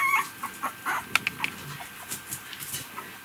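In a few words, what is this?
puppy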